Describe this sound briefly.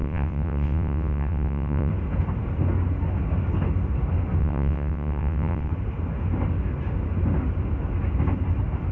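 Anjasmoro passenger train heard from inside a coach while it runs at speed: a steady low rumble of wheels on the rails, with faint clicks scattered through it.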